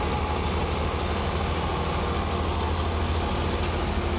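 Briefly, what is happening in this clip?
Old Russian tractor's diesel engine running steadily and hard, pulling a trailer heavily loaded with sugar cane through soft soil.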